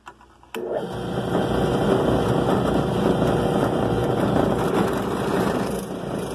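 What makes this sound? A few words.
drill press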